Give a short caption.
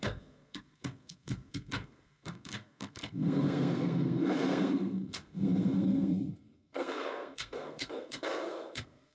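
Small magnetic balls clicking and snapping together in quick runs of sharp clicks. Several stretches of rattling and scraping come between them, as strings of balls slide across a surface.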